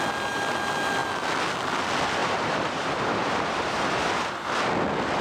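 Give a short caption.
Easy Star RC plane in flight, heard through its onboard camera's microphone.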